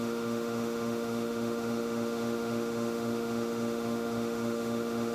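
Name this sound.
espresso machine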